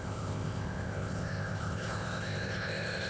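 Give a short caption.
Sherp amphibious ATV's diesel engine running steadily as the vehicle drives through a pond, partly afloat, a low even hum.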